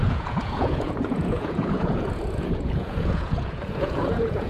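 Wind buffeting the microphone, with the sea washing around a small boat in the background.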